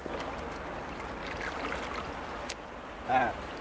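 Steady rush of a mountain river's current flowing around the wading angler, with a short vocal sound a little after three seconds in.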